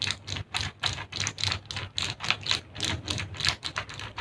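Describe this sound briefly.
Plastic blister sheets of candy-coated chocolate beans being handled by fingers: rapid light plastic clicking and crinkling.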